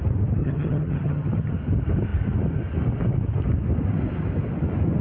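Hero XPulse 200 4V single-cylinder motorcycle running at a steady speed, its engine drone mixed with wind buffeting the camera microphone.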